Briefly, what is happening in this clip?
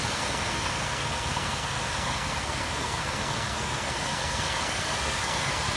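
Old Heil gas furnace running, its squirrel-cage blower fan spinning with a steady rush of air, a faint steady whine and a low hum. The owner says this blower was bad and not spinning fast enough.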